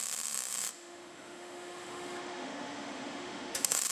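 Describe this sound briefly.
Gas-shielded MIG welder tack-welding a butt joint in thin steel body panel.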